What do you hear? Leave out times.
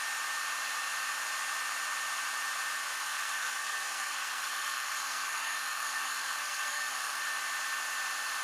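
Hair dryer switched on and blowing steadily, its motor coming up to speed within a moment to a steady whine over the rush of air. It is heating a leather repair to cure and harden the heat-cure filler compound.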